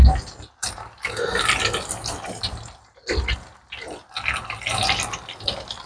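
Floured chicken pieces sizzling and crackling as they are dropped one after another into hot deep-frying oil, in two long stretches with short gaps. A short dull thump comes right at the start.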